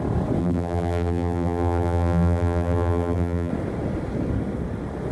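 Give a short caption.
Motorbike engine running while riding, its note swelling and easing a few times, with wind rumbling on the microphone.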